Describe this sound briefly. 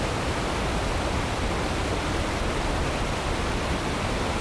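A small river waterfall rushing steadily: an even, unbroken hiss of falling water.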